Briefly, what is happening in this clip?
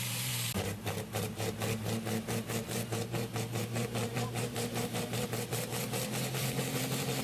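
Heavily tuned pulling tractor's engine with a large HX80 turbocharger running flat out under load.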